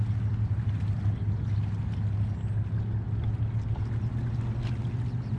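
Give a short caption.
Small boat's bow-mounted electric trolling motor running with a steady low hum, with a few faint clicks over it.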